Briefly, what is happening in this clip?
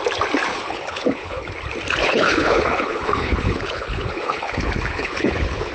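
Small waves lapping and trickling against a stone shore, with wind gusting on the microphone and scattered sharp clicks.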